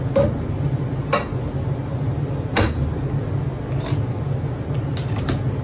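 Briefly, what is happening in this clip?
Kitchen things being handled.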